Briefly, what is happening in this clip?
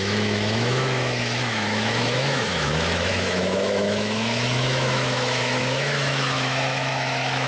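Off-road 4x4 engine revving hard under load, its pitch rising and falling repeatedly as the truck works through mud and up a steep slope.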